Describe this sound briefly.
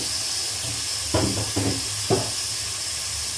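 Onions and chopped tomatoes frying in hot oil in a pot with a steady sizzle.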